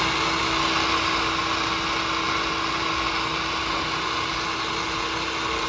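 Black & Decker electric mini food chopper running empty, its motor and blade spinning at a steady pitch while the lid button is held down in a test run without food.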